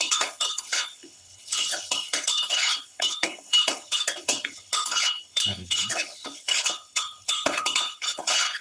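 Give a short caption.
A perforated steel spatula scraping and clinking against a metal pot as chunks of lamb in thick gravy are stirred, in quick irregular strokes.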